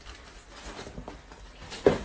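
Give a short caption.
Small cardboard boxes being handled and opened on a tiled floor: an irregular run of knocks, taps and scraping rustles.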